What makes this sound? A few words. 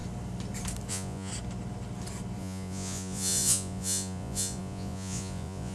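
eating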